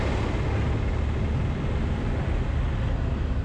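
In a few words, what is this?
vehicle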